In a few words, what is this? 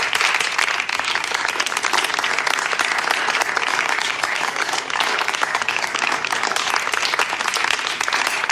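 applause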